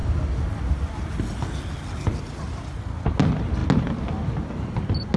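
Aerial firework shells bursting overhead: a few faint cracks, then two sharp bangs about half a second apart, roughly three and a half seconds in, over a steady low rumble.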